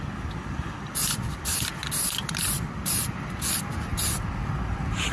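Aerosol spray-paint can sprayed in a quick run of short hissing bursts, about ten of them, starting about a second in, as a camouflage coat of olive drab is dusted onto a rifle.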